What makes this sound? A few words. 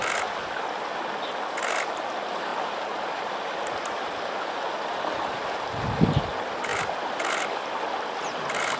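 ambience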